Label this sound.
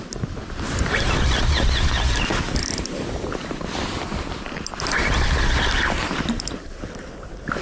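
fish splashing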